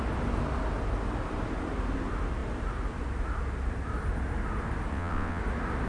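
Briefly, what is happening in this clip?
Outdoor background noise: a steady low rumble.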